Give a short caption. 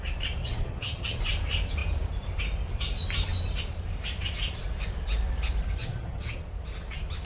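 Steady high-pitched insect drone with birds chirping now and then, over a low rumble, broken by a few brief rustles and clicks.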